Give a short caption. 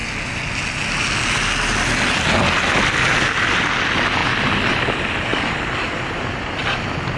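A vehicle passes on the slushy road.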